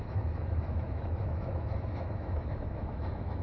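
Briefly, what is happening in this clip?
Freight train cars rolling past.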